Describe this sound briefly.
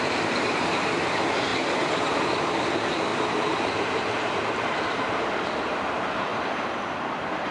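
Metro-North Kawasaki M8 electric multiple-unit train passing close by: a steady, loud rush of steel wheels on rail with a faint high whine over it.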